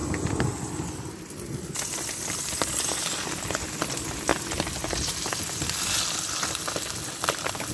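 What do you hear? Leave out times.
Fish fillets and a tuna steak sizzling as they fry in a wide pan, with scattered clicks and scrapes from a spatula against the pan.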